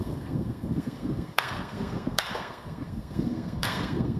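Baseball bats hitting balls in an indoor batting cage: three sharp cracks, about a second and a half, two and a half and four seconds in, each ringing on briefly in the hall, over a low rumbling background.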